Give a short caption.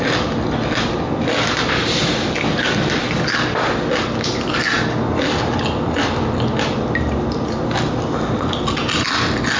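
Close-up chewing and crunching of crispy deep-fried pork leg skin (crispy pata), with scattered sharp crunches between quieter chewing.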